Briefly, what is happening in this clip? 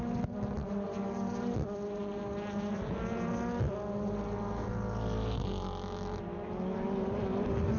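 British Touring Car Championship race cars, 2.0-litre turbocharged four-cylinders, accelerating hard past one after another out of a slow corner. Each engine note climbs in pitch and drops back at every upshift, over and over.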